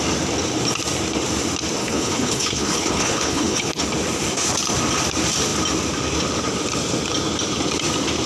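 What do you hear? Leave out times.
Coconut dehusking machine running steadily as coconuts go through its rollers, a dense mechanical noise with a steady high whine. Scattered short knocks sound throughout.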